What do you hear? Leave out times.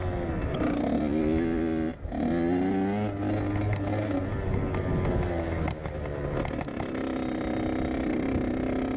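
Dirt bike engine revving up and down over and over as it is ridden hard around a motocross track, the throttle opening and closing between jumps and corners, with a few brief sudden drops in the sound.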